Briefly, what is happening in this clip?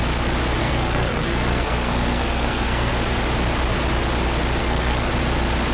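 Electric motor and 7x4 propeller of a Skyhunter Nano running at steady cruise throttle, heard as a steady hum under heavy hiss over the analog FPV video link.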